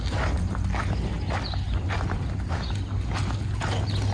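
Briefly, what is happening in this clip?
A flock of sheep on the move.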